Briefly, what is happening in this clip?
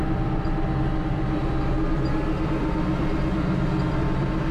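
Kubota L6060HSTC tractor's four-cylinder diesel engine running steadily, heard from inside the closed cab, with the front-mounted rotary broom spinning and sweeping snow.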